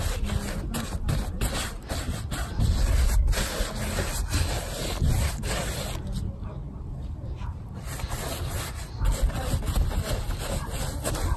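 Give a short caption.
A paintbrush stroking fence paint onto a wooden fence panel: repeated bristly brushing and rubbing over the wood.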